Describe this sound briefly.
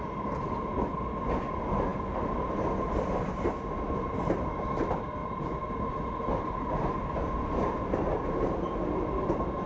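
MBTA Red Line subway train rolling slowly into and along a station platform. Its wheels and running gear rumble and click over the track under a steady high-pitched squeal.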